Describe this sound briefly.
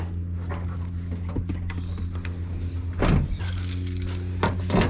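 A bunch of keys jangling and clinking, with sharp clicks and a couple of louder clunks as a key goes into the door lock of a Toyota ute. A steady low hum runs underneath.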